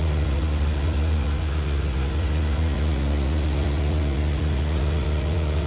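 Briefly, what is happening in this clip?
Light plane's single piston engine and propeller running steadily, heard from inside the cabin as the aircraft climbs out after takeoff. There is a strong, even low drone with no change in pitch or level.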